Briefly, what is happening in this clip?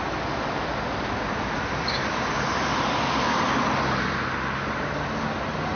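Street traffic ambience: a steady wash of road noise with a low engine hum, starting a moment in after a brief silence.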